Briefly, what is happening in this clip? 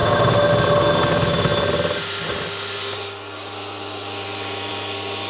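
Milling machine running, its cutter working a gear blank held in a dividing head.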